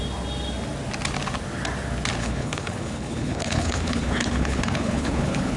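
Stickerless plastic 3x3 Rubik's cube being turned by hand: its layers give a series of sharp plastic clicks and clacks at an irregular pace, coming quickest a little past the middle.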